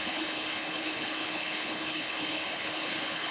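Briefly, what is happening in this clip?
Electric whisk motor running steadily at one speed, its whisk beating eggs and sugar in a ceramic bowl. The mix is being whipped until it turns pale and creamy for a sponge cake.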